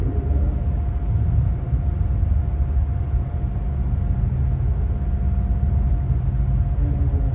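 Steady outdoor background noise: a low rumble with a faint constant hum and a light even hiss over it, unchanging throughout.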